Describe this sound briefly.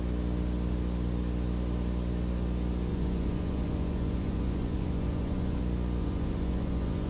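Steady low electrical hum with several overtones over an even hiss.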